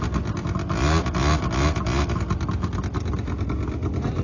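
Small quad bike (ATV) engines running at idle, with short throttle blips about a second in and again near two seconds.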